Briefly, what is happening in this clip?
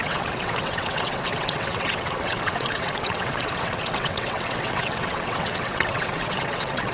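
Water trickling steadily in an aquarium.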